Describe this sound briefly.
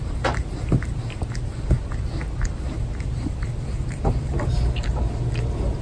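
A domestic cat licking a person's arm: irregular soft wet clicks and rasping laps of its tongue, a few of them louder.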